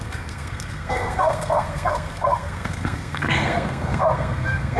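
A run of short, pitched animal calls, several a second, coming in bursts, with a few sharp knocks of horse hooves on frozen ground as a horse walks off.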